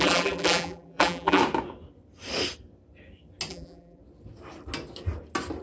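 Plastic plates being handled over a stovetop: a run of short scraping and clacking noises, several of them loud.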